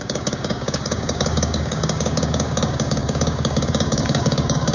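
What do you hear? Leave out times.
Suzuki RG50Γ's small water-cooled two-stroke single-cylinder engine, through an aftermarket exhaust, idling.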